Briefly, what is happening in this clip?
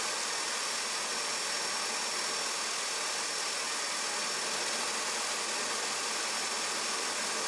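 Fairchild J44 turbojet engine running steadily on a test stand: a loud, even rush of jet noise with a thin high whine that drifts slightly lower.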